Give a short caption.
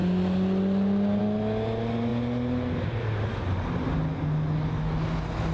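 A series of sports and modified cars driving past one after another, their engines revving up hard so the note climbs in pitch several times, with a steadier low engine note in between.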